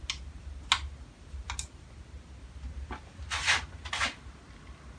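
Watercolour paintbrush tapping and brushing: several light clicks, then two longer scratchy strokes about three and a half and four seconds in.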